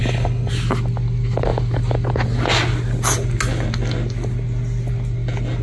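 Small clicks and soft rustling as a chihuahua puppy mouths and chews on a finger and squirms on a fleece blanket, with one sharper click about one and a half seconds in, over a steady low hum.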